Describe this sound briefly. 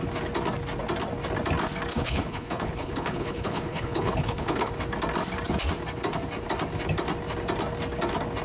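Antique one-cylinder gas engines running with their flywheels turning belt-driven water pumps: a steady mechanical clatter.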